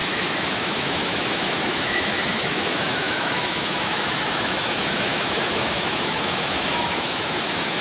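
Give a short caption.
Steady, loud rush of water from an indoor surf-simulator wave ride, a thin sheet of water pumped at speed up and over the curved ride surface.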